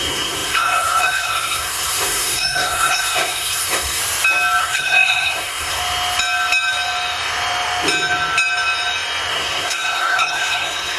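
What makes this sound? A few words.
steam locomotive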